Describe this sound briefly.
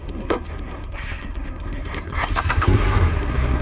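BMW police motorcycle's boxer-twin engine being started.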